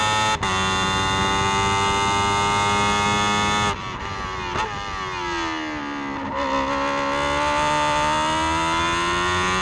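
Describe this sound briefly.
Onboard sound of a single-seater formula race car's engine at high revs.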